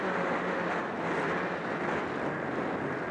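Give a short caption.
Ski-Doo snowmobile's two-stroke 800 H.O. engine under way, its pitch rising and falling with the throttle.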